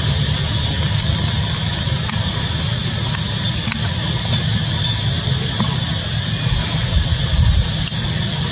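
Outdoor ambience: a steady low rumble under a steady high hiss. Scattered sharp clicks, the loudest about 3.5 seconds in, and a few short high rising chirps. A brief flurry of low thumps comes near the end.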